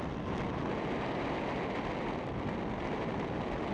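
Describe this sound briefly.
Airflow buffeting a pole-mounted GoPro's microphone in paragliding flight: loud, steady wind noise, dipping briefly now and then.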